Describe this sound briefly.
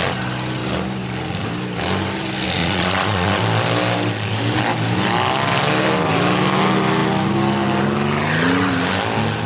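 Several demolition derby cars' engines revving hard at once, their pitches rising and falling over one another as the cars drive and ram, with now and then a sharp bang of cars hitting.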